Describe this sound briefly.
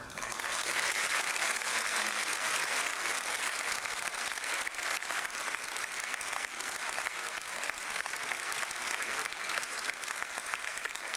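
A hall full of people applauding.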